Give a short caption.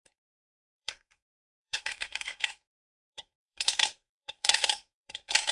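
Plastic parts of a Bandai DX Desire Driver toy belt being handled: irregular clusters of short clicks and clacks, with silence between them.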